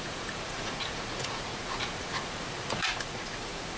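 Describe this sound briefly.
Scattered light clicks and taps of small metal fishing-reel parts being handled as the yoke springs are fitted into a Penn Senator reel's side plate.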